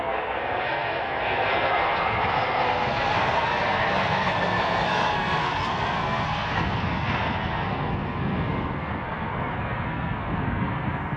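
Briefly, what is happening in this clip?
Airbus A320's turbofan engines on landing rollout.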